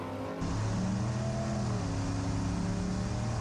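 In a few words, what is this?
truck engine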